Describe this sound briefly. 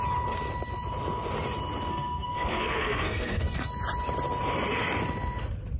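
1/8-scale Traction Hobby Cragsman RC rock crawler's electric drivetrain whining as it crawls, the whine rising and falling in pitch a few times as it works over rocks, with its tyres crunching on loose gravel.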